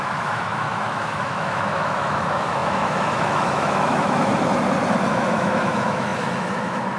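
Traffic noise from passing vehicles: a steady road rumble that swells to a peak about four to five seconds in, then fades.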